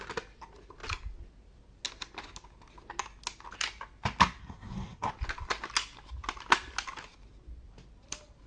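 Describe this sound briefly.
Hands handling a plastic toy robot car and its cardboard box, with scattered small clicks, taps and rustles as AA batteries are fitted into the car's plastic battery compartment.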